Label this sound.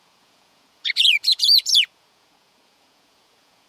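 saltator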